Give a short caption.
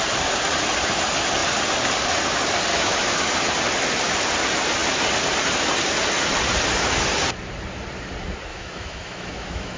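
Mountain stream rushing steadily over boulders in small cascades.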